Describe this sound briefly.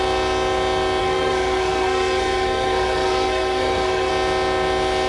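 Leslie RS-5T five-chime air horn sounding a chord of several steady tones in two long blasts.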